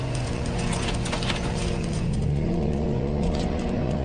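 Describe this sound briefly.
Mitsubishi Pajero's 3.0-litre V6 petrol engine heard from inside the cabin, driving a muddy off-road track.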